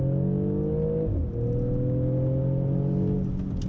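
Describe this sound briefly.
Mercedes-AMG GLE 53's turbocharged 3.0-litre inline-six under hard acceleration.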